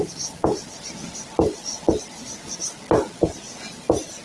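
Felt-tip marker writing on a whiteboard: a run of about eight short, sharp taps and scratches, uneven, about two a second, as the pen strikes and drags through each letter stroke of a word.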